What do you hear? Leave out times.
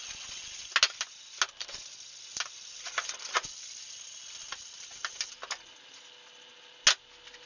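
Scratchy rubbing with scattered clicks.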